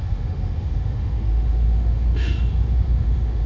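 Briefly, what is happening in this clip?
Steady low rumble of a double-decker bus heard from inside as it drives slowly.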